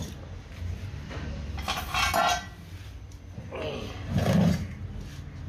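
Sheet-steel motorcycle fuel tank being shifted and set down in an old tyre, its thin metal clanking twice, about two seconds apart.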